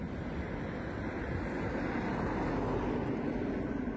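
Street traffic: a car driving past, its engine and tyre noise slowly swelling to a peak about three seconds in, then easing slightly.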